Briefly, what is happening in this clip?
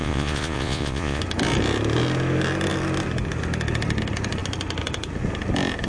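Honda dirt bike engine running on a rough dirt trail.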